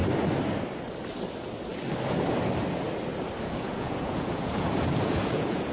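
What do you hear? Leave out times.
Ocean surf.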